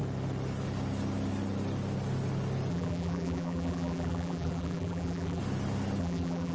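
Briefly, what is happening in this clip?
The two Pratt & Whitney R-1830 Twin Wasp radial engines of a Catalina PBY-5A flying boat droning steadily in flight, heard from inside the flight deck.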